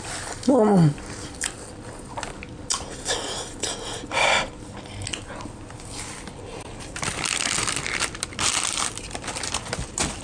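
Crunchy packaged snack chips being bitten and chewed, with the crinkle of foil chip packets, the crunching thickest in the second half. About half a second in, a short falling vocal sound, the loudest moment.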